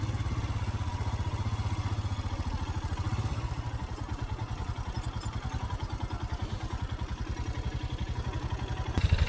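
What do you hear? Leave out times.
Motorcycle engine running steadily at low revs, a fast even pulse of firing strokes in the bass.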